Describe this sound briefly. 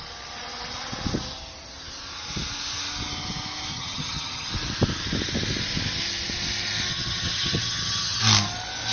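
Electric SAB Goblin 380 RC helicopter spooling up.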